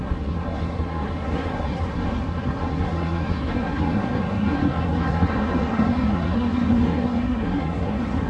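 Steady drone of distant engines over a low hum, with the city's motor noise swelling slightly in the middle and an added steady tone for a few seconds.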